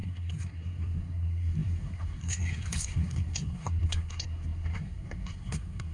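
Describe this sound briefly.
A steady low hum inside a parked car's cabin, with scattered small clicks and crinkles of takeout packaging and a plastic fork being handled, and chewing while eating fish and chips.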